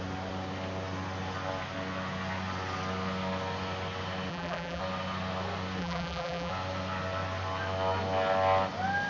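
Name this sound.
aircraft engine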